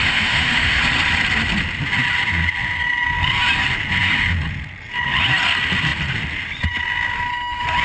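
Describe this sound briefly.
Onboard sound of a Vaterra Twin Hammers RC truck driving over grass: a steady whine from its electric motor and drivetrain over a rough rumble of tyres and chassis.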